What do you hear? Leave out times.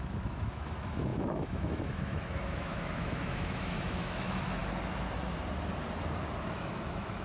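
Road traffic passing on a city street, with a steady mix of engines and tyres.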